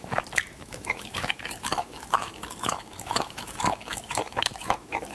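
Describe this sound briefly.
Chewing raw spoon worm (gaebul).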